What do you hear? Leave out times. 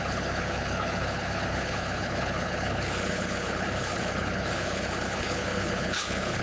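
Heavy engine running steadily while a hydraulic boat trailer is worked under a sailboat hull.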